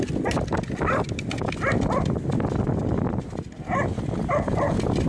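Two whippets barking and yipping in play as they fight over a ball, a string of short sharp calls with a brief lull a little past the middle.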